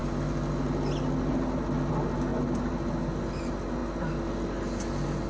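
Daikin Cora split system's outdoor unit running with a steady hum made of several constant low tones. A light click near the end.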